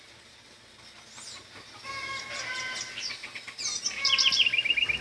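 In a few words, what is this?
songbird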